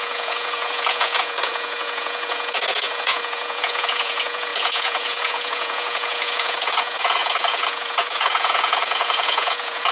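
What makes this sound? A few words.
woodworking hand tools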